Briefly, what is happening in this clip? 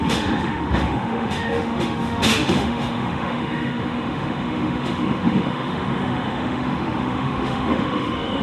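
Running sound of a JR East 701 series electric train heard inside its front car.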